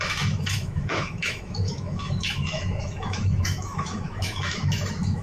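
Eating sounds: a metal spoon clicking and scraping in a stainless steel bowl of rice, with chewing. The clicks come irregularly, several a second, some louder than others.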